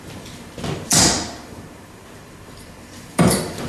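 Two steel-tip darts thudding into a Winmau Blade 6 bristle dartboard, one sharp hit about a second in and another a little over two seconds later.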